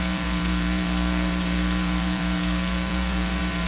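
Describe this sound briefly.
Steady electrical hum with a hiss over it, the noise of a soundless archival film transfer.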